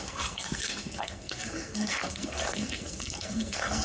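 Fallow deer eating pear from a hand, crunching and chewing with many short wet clicks, and a regular chewing beat about four times a second from about halfway.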